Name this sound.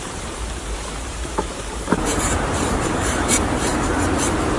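knife carving wood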